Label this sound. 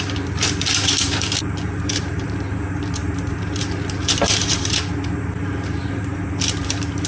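spoon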